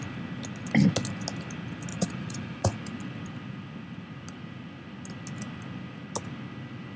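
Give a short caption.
Typing on a computer keyboard.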